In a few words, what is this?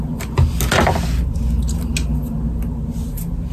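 sewing machine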